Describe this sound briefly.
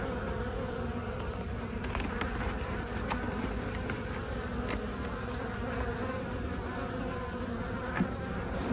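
Honeybee colony humming steadily from an opened hive during a frame-by-frame inspection, with a few sharp clicks scattered through.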